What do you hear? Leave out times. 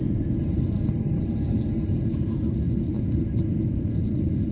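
Airliner cabin noise in flight: a steady, loud rumble of jet engines and airflow heard from a window seat.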